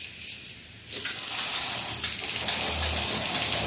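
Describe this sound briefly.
A roller blind rolling up.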